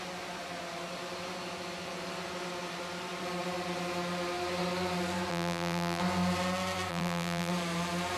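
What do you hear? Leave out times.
DJI Phantom 3 Professional quadcopter's propellers buzzing steadily in flight, the pitch wavering slightly.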